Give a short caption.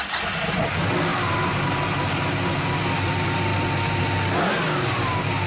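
Fuel-injected 598 cubic inch Shafiroff big-block Chevy V8 running just after starting.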